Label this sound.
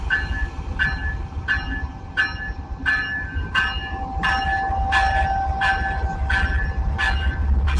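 locomotive bell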